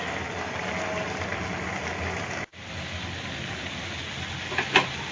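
Grated carrots simmering in boiling-down milk in a kadhai, a steady bubbling hiss. Near the end a steel spatula stirs them, scraping and knocking against the pan a few times.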